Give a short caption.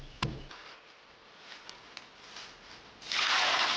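Wooden mallet pounding a pile of fresh leaves on a stone slab to mash them.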